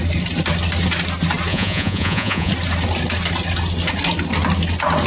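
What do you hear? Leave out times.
Tap water running in a steady hiss onto a stainless steel pressure cooker lid held under the stream in a steel sink, splashing, with many small clicks.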